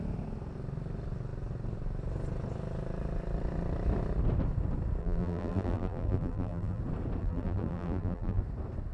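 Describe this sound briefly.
Motorcycle engine running and revving up in several spells as the bike moves through traffic, heard from the bike itself.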